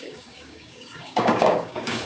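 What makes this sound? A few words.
pot lid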